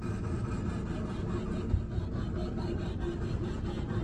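Small ride train rolling along its track, a steady rumbling, rubbing rattle of wheels on rails and the car's body, with faint repeated clicks.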